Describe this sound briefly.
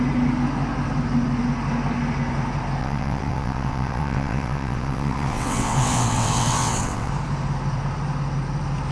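Car engine idling at a standstill, heard from inside the cabin as a steady low hum, while vehicles pass in front in several swells.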